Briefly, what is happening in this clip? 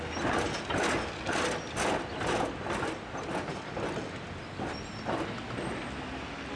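Articulated tram running past on curved track.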